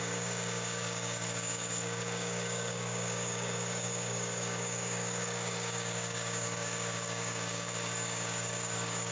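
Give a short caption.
Bench grinder running steadily with an engine valve held against its wire wheel to scour off carbon deposits: a constant motor hum under an even wire-brushing hiss.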